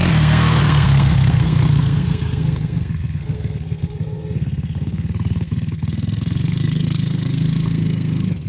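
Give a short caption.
Single-cylinder four-stroke engine of a 1985 Yamaha 225 DX three-wheeler running as it is ridden.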